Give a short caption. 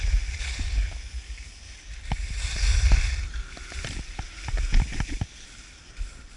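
Wind buffeting an action camera's microphone during a downhill ski run, in repeated deep swells, with Head skis scraping and hissing over the groomed snow.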